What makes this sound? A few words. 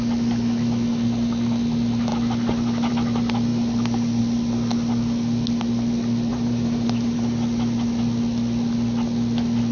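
dog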